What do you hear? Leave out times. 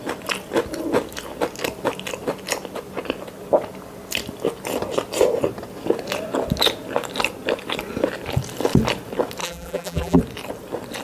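Close-miked eating sounds: a person chewing and crunching mouthfuls of rice and curry, with many short sharp mouth clicks and smacks, a few of them louder.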